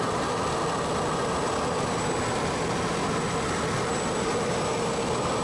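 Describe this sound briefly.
A light propeller plane's engine and propeller drone steadily in flight, heard from inside the cockpit together with the rush of the airflow.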